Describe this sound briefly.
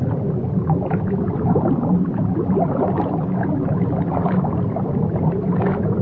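Steady low underwater rumble of bubbling, gurgling water, with many small pops throughout.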